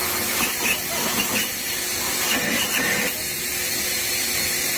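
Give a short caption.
Steady, loud rush of air from a leaf blower's tube aimed at a dog biting at the air stream.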